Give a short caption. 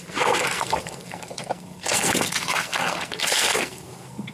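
A hooked smallmouth bass splashing and thrashing at the water's surface beside the boat as it is played on the line, in irregular bursts of splashing with quieter stretches between.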